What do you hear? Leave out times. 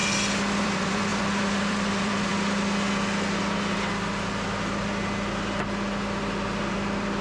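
Belt-driven circular sawmill running with a steady hum.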